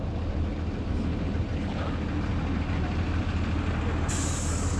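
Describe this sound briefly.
Shuttle bus idling with a steady low engine hum.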